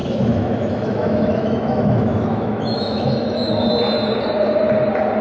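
Basketball game in play on a hardwood gym floor: a ball dribbling and players' shoes on the court over a steady background of gym voices, with a high squeal lasting a second or so about two and a half seconds in.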